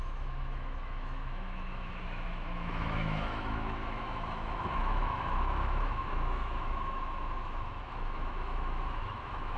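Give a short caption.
Motorcycle engine running while riding in city traffic, with wind and road noise.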